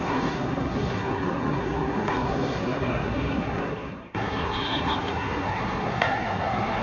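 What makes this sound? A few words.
traffic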